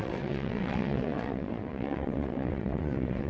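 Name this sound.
aircraft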